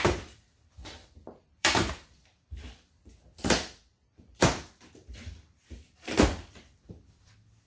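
A large cardboard appliance box being handled: five loud knocks and scrapes on the cardboard, a second or two apart, with softer rustles and taps between them.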